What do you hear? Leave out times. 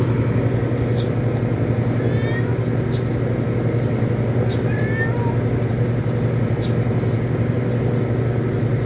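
Domestic cat meowing.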